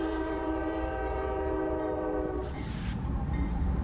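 Norfolk Southern diesel locomotive's multi-chime air horn sounding one long chord that cuts off about two seconds in, followed by the low rumble of the passing locomotives' engines.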